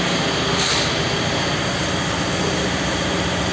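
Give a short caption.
Steady workshop background hum.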